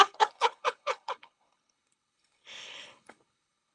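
A woman laughing, a quick run of short 'ha' pulses that dies away about one and a half seconds in. A short breathy rush and a light click follow near three seconds.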